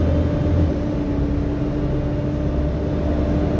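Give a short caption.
Volvo B7TL double-decker bus heard from inside on the move: its engine and cooling fan running with a steady pitched drone over low rumble and road noise.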